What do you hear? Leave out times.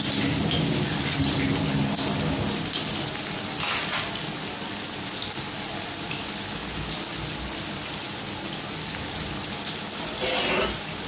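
Tofu patties shallow-frying in hot oil in an aluminium wok: steady sizzling, thick with small crackling pops.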